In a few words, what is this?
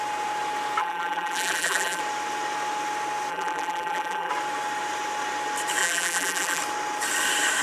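belt sander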